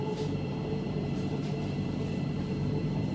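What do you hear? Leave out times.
Cabin sound of a Thameslink Class 700 electric multiple unit running slowly into a station: a steady low hum from the train with a faint even whine above it.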